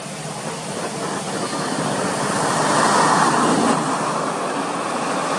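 Road traffic noise, a steady rush that swells as a vehicle passes about three seconds in and then eases off.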